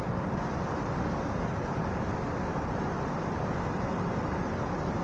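Steady background rumble with no distinct events, of the kind left by distant traffic or wind on an outdoor microphone.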